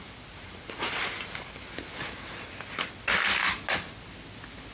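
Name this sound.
fabric handling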